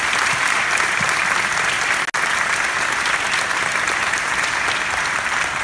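Large crowd applauding steadily, with the sound cutting out for an instant about two seconds in.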